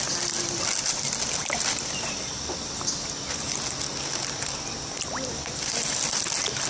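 A few small splashes and clicks as turtles surface and snap at floating bread in a pond, over a steady high hiss.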